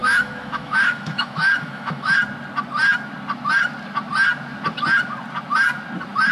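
A bird calling over and over, about eleven short, evenly spaced calls, roughly one and a half a second.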